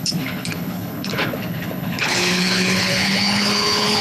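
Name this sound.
wrench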